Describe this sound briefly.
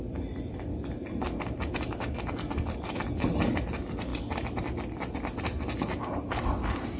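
Wooden spoon stirring thick cornmeal and banana wheat porridge in a pot.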